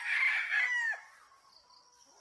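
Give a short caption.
Gamefowl roosters crowing.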